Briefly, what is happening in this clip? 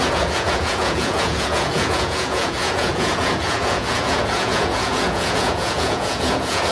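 Long sanding block with 80-grit paper rubbed by hand over a primed steel quarter panel in quick, even back-and-forth strokes.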